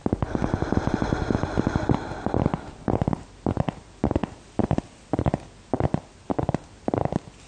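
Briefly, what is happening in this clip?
Fingernails and fingertips tapping quickly and irregularly on a round cork board held right up to the microphones.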